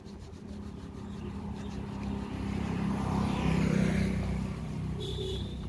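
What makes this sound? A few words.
vehicle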